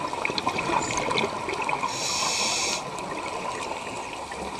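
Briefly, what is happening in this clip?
Underwater sound through a diving camera's housing: a steady hiss and rumble of the water.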